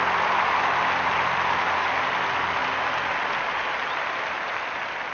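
Audience applauding: a steady wash of clapping that slowly fades out over the last couple of seconds.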